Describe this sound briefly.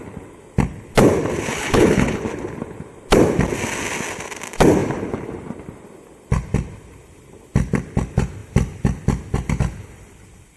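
Winda 'The Final Storm' 38-shot fireworks cake firing.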